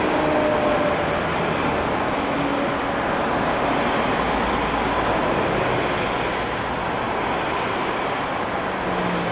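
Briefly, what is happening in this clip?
Twin-engine Airbus A320-family jet airliner landing.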